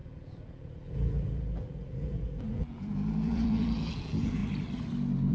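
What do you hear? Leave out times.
Car engine rumbling low and steady.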